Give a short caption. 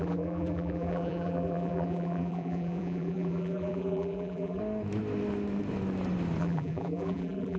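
Citroën Saxo VTS's four-cylinder engine at racing speed, heard from inside the car under hard acceleration.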